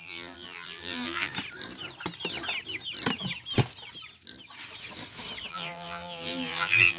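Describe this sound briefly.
Chickens clucking in a coop, with some wing flapping.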